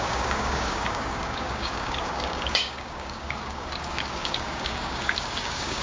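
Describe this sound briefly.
Battered vegetable fritters (twigim) sizzling in hot oil, with a metal spatula and tongs clinking and scraping against a stainless bowl and the wok.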